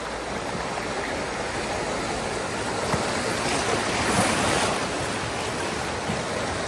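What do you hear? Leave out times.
Rushing river water as a canoe runs through a small rapid, waves splashing along the hull, with wind buffeting the microphone.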